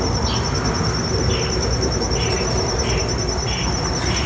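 A steady, high-pitched insect trill, with a lower chirp repeating about once a second, over a low steady rumble.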